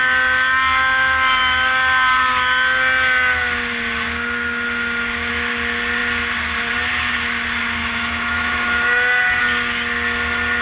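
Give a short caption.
Polaris RMK snowmobile's two-stroke engine running steadily under throttle while climbing through snow.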